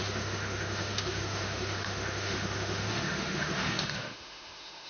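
Safari vehicle's engine idling steadily, with a high insect drone above it; both cut off abruptly about four seconds in, leaving near quiet, with a few light clicks along the way.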